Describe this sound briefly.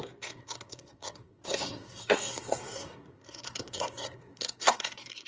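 Scissors cutting through printer paper: a series of short snips with crisp clicks of the blades, coming in uneven runs with pauses between.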